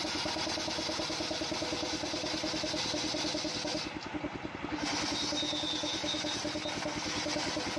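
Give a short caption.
Portable circular sawmill: its stationary engine runs steadily with a fast, even pulse while the large blade rips a coconut trunk into beams.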